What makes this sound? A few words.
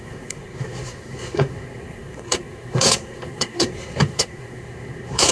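parking brake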